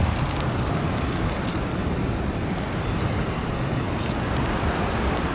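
Wind blowing over the microphone in a snowstorm: a steady low rumble with faint scattered crackles.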